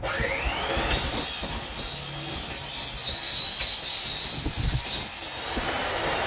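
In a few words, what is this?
electric drill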